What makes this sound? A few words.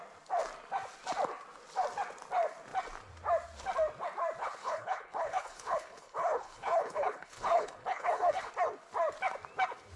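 dog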